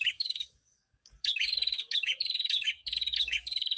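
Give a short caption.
Prenjak songbird calling.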